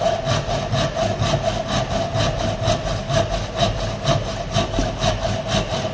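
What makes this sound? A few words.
hand saw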